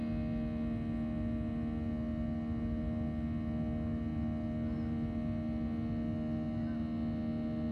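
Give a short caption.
Jet airliner's engines heard from inside the cabin during the climb after takeoff: a steady drone with several held tones over a low rumble.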